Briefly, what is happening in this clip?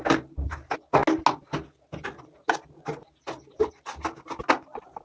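Plastic shampoo and conditioner bottles set down and shifted on a tiled shower niche shelf.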